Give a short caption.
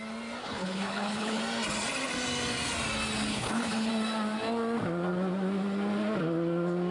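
Two Škoda Fabia R5 rally cars pass in turn on tarmac, each running hard through the corner. The engine note falls and climbs with sharp steps at each gear change, with a short lull between the two cars.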